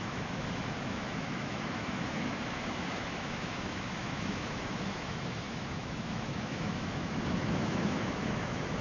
Donghe Township, Taitung County - Sound of the waves
Sound of the waves, Very hot weather
Zoom H2n MS+ XY
Taitung County, Taiwan, 6 September 2014